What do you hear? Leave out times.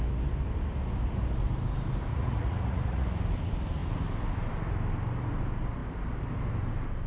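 Car driving on a city road: a steady low rumble of engine and tyre noise with a hiss of wind and road above it.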